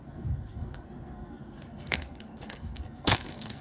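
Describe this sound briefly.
Thin plastic snack wrapper crinkling.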